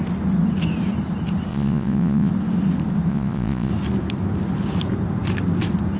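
Several sharp knocks in the second half as a potato is beaten into the muzzle end of a homemade potato gun's plastic pipe barrel, over a steady low hum.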